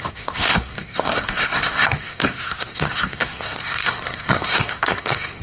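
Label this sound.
wallet cards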